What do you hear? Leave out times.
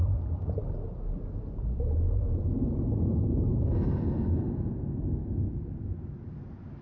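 Underwater ambience: a deep, low wash of noise with a few brief sounds gliding in pitch.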